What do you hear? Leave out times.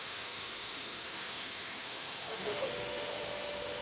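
Foam tank spray gun spraying pressurised foam.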